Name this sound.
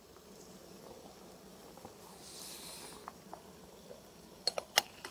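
kettle lid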